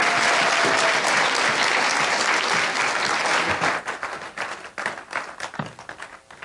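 Audience applauding in a theatre. The clapping is dense at first, then thins out over the last few seconds into scattered single claps and stops. There is a single low knock near the end.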